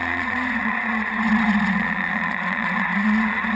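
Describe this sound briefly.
Mini jet boat's engine running under way, its pitch rising and falling several times as the throttle is changed, over a steady hiss.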